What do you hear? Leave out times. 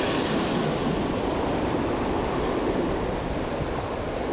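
Strong wind buffeting the microphone over choppy surf, with waves breaking and washing against rocks.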